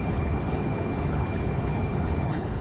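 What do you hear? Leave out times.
Wirtgen W220 cold planer's diesel engine running steadily, with a thin high whine over it that drops out briefly a few times.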